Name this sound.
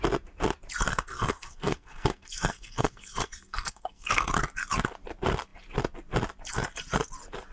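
ice chewing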